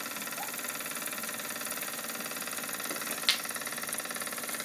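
Jensen #60 toy steam engine running steadily under steam, its flywheel driving a line shaft through spring belts, with a fast, even beat. A single sharp click about three and a half seconds in.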